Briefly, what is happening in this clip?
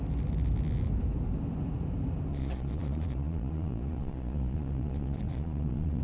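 Steady low rumble of a 4x4 on winter tyres, heard from inside the cabin as it drives over a snowy, icy highway.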